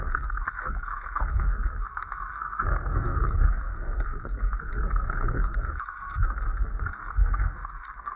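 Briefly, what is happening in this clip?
Muffled underwater noise as a snorkeler swims: irregular low water rumbles and surges over a steady mid-pitched hiss.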